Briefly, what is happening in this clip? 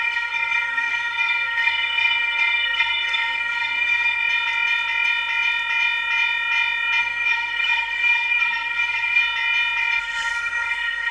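Railroad crossing warning bell switching on suddenly and ringing steadily, with rapid, evenly repeated strikes.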